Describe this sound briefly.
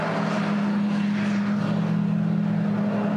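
Camera drone's propellers running with a steady hum: several close pitches that shift slightly up and down as the drone holds its course.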